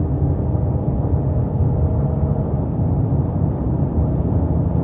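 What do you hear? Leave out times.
Audi Q8 50 TDI's 3.0 V6 diesel pulling at full throttle, heard from inside the cabin: engine pitch climbs and drops back with each upshift of the eight-speed automatic. Road and wind noise grow louder as speed builds.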